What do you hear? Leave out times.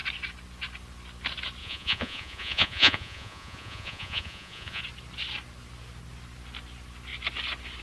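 Paper envelope being torn open and the letter inside pulled out, in clusters of short crackling paper rustles and tears.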